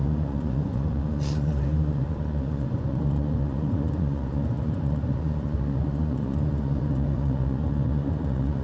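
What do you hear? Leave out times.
Steady low rumble of road and engine noise heard from inside a moving vehicle's cabin.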